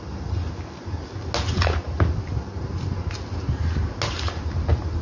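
A white plastic spatula tossing chopped fruit and beans in a plastic bowl: a few sharp clacks and knocks against the bowl in two short clusters, over a steady low hum.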